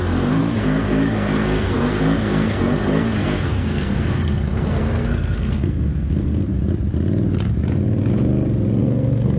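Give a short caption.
ATV engine running under load as the quad is ridden, its pitch rising and falling with the throttle.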